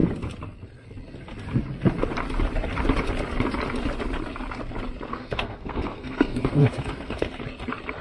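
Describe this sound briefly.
Mountain bike rolling over wooden boardwalk planks and a rock-paved trail: a steady rush of tyre noise with irregular small rattles and knocks from the bike going over the boards and stones.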